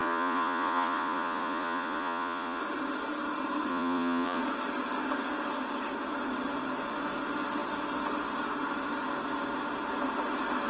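A car's 302 V8 engine running at a distance under a steady hiss, fading and then growing louder over the last few seconds as the car comes back. One brief click about four seconds in.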